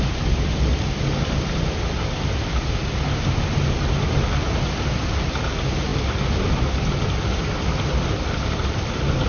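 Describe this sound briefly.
Heavy rain pouring down steadily, with a continuous low rumble of thunder underneath and no sharp thunderclap.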